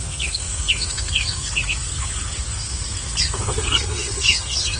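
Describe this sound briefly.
Night ambience of many short chirping calls from small animals, each a quick high chirp dropping in pitch, repeated all through, over a steady low background rumble.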